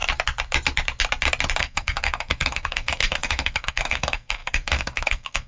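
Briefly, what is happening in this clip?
Continuous fast typing on a Skyloong GK87 Pro mechanical keyboard with Gateron G-Pro Brown tactile switches and MDA-profile PBT pudding keycaps, a dense run of key clacks.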